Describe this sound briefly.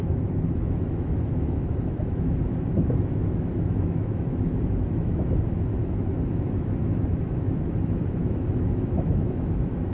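Steady low rumble of road and engine noise inside a car cruising on a freeway, with a few brief low thumps.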